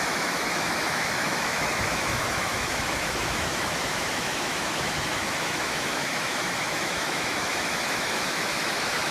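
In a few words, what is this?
waterfall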